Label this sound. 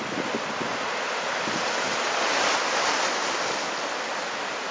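ocean waves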